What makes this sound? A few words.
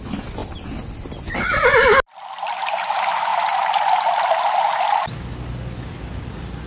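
horse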